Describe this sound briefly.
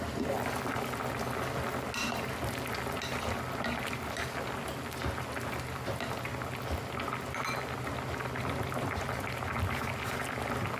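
A pot of kimchi stew bubbling at a boil, faint, with many small irregular pops and a few sharper clicks.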